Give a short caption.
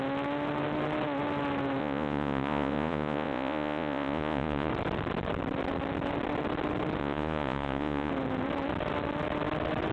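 Sport motorcycle engine at speed, its pitch rising and falling with the throttle through the bends and jumping sharply a few times as it shifts gear, over rushing wind noise.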